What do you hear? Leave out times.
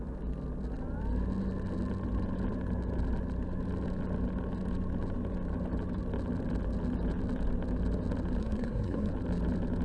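Snowmobile engine running steadily as the machine travels along a snowy trail.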